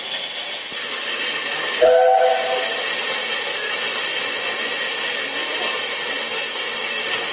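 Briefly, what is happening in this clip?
SECR P class 0-6-0 tank engine No. 323 'Bluebell' approaching slowly, with a steady hiss of escaping steam that grows louder as it nears.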